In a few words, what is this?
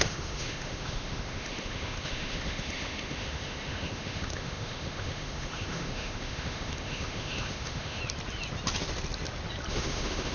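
bird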